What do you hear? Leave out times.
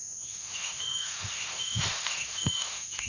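Steady high-pitched insect drone.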